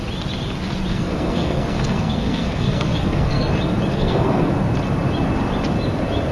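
Outdoor background noise: a steady low rumble with faint, rapidly repeated high chirps and a few isolated sharp clicks.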